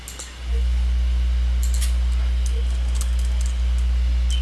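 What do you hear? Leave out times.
Scattered keystrokes on a computer keyboard as a short word is typed and corrected.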